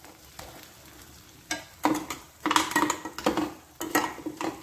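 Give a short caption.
Dosa frying in oil on a hot pan with a faint steady sizzle, while a spoon spreads green herb paste over it.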